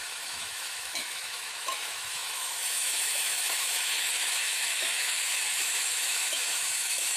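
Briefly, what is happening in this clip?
Cabbage and potato curry frying and sizzling in a large metal wok (karahi) while a flat metal spatula stirs and scrapes it, with scattered clicks of the spatula on the pan.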